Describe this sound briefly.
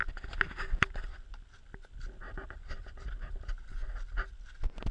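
Horse's hooves on a leaf-covered forest track, with tack and camera knocks.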